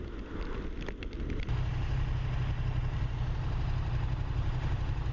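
Wind and wet-road noise from a KTM motorcycle riding along in the rain. About one and a half seconds in it switches abruptly to the steady low hum of the bike's engine idling in neutral.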